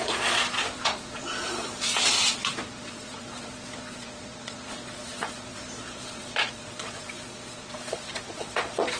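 Scattered light clicks and taps with brief rustling as tools and small parts are handled while hot-gluing pieces into a wooden LED sign base, over a faint steady hum. A few sharp clicks come a second or more apart, with a quick cluster of taps near the end.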